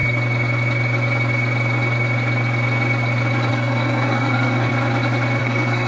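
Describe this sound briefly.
G0704 benchtop milling machine running while machining an aluminium block, with a steady low hum.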